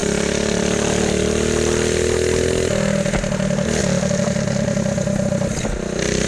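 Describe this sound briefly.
Mini bike's small single-cylinder engine running under way.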